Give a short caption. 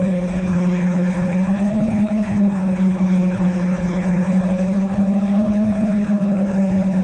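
Racing quadcopter's brushless motors and propellers buzzing steadily with a slightly wavering pitch in flight.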